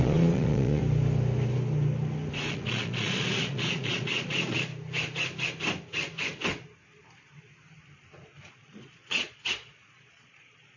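Cordless drill driving a screw into the aluminium frame of a sliding cabinet door. It runs steadily for about three seconds, then in short bursts about three a second until it stops about six and a half seconds in. Two sharp clicks follow near the end.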